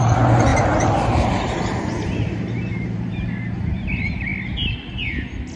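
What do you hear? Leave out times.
Vehicles passing on a road, each swelling and fading.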